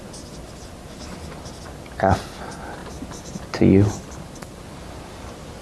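Dry-erase marker writing on a whiteboard, faint strokes and scratches. A man's voice speaks two short words, about two and three and a half seconds in.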